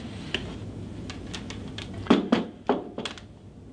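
Handling of a refrigerant analyzer's hard plastic case: light clicks as the sample hose fitting is worked onto its rear port, then a quick run of about four thunks as the unit is set down on a table.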